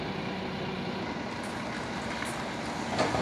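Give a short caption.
A delivery truck and its truck-mounted forklift running steadily.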